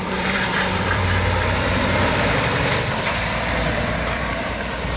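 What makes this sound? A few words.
truck engine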